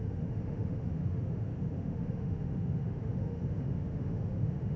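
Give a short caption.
Tama Monorail train running along its elevated guideway, heard from inside the car: a steady low rumble of its rubber tyres on the concrete beam, with a faint high whine.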